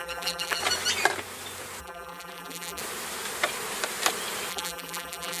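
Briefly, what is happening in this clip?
Honeybees buzzing around a crowded hive entrance in a steady hum, with a few light knocks and clicks scattered through.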